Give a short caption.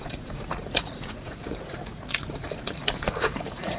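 Close-miked eating: people chewing and biting mutton and potatoes pulled off the bone by hand, with many small scattered clicks and wet mouth sounds.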